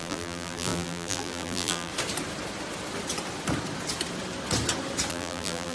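Glass-jar filling line running: a steady machine hiss with frequent irregular sharp clicks and clinks of glass jars on the rotary table and conveyor.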